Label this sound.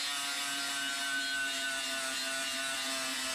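angle grinder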